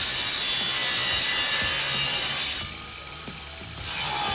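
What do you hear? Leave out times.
Homemade drill-powered reciprocating saw cutting a block of wood. The drill runs with a steady hum.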